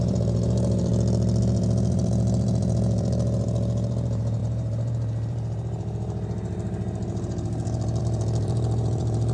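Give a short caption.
Ford 302 V8 with glasspack exhaust idling with a steady deep drone.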